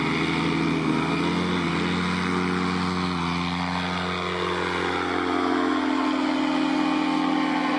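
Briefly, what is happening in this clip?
Paramotor engine and propeller running at full power through the takeoff and climb.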